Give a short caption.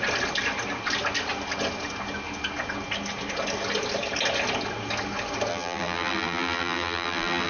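Automatic transmission fluid pouring in a stream from the edge of a loosened Ford Ranger 6R80 transmission pan, over a steady machine hum.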